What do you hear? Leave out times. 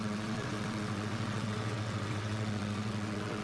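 Ride-on lawn mower engine running steadily while mowing.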